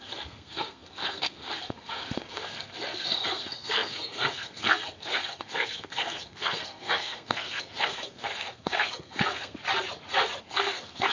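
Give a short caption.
Cow being milked by hand.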